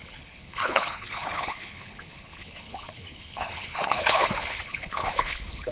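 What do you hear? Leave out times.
Shallow muddy water splashing and sloshing as hands grope through it and a fish is lifted out, in short bursts at irregular intervals.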